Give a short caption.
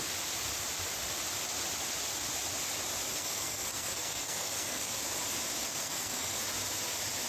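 Torrential rain pouring down in a steady, dense hiss.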